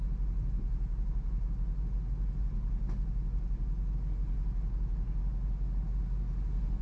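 SRT SUV's V8 engine idling steadily, a constant low rumble inside the cabin, with one faint click about three seconds in.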